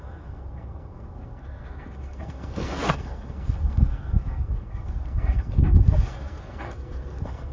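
A large livestock guardian dog giving one short call about two and a half seconds in, with low thumps of footsteps and movement on frozen ground, loudest near the middle.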